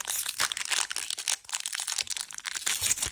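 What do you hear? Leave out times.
Foil wrapper of a Pokémon booster pack crinkling in dense quick rustles as it is handled and torn open along the top edge.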